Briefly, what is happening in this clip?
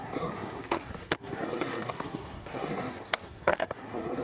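Skateboard wheels rolling over a concrete bowl, the rolling noise swelling and fading as the skater carves, with several sharp clacks of the board through the run.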